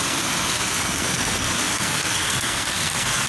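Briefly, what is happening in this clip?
Three-rail O-gauge model train running on metal tubular track.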